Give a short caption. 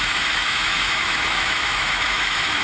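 Sportbike at speed, heard from an onboard camera: heavy wind rush on the microphone over a steady engine note.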